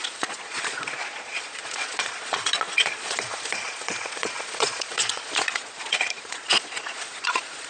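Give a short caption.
A scandi-grind bushcraft knife being batoned through small pieces of firewood: a wooden baton knocking on the blade's spine, with the wood cracking and splitting.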